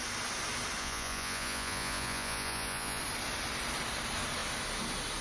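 Steady hiss of rushing air.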